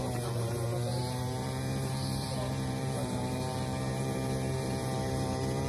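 A steady low hum with many overtones, unchanging throughout.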